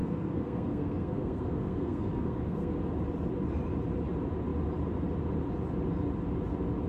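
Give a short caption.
Steady cabin noise of an Airbus A320neo in flight, heard from a window seat over the wing: a loud, even rumble of engine and airflow, with a faint steady tone running through it.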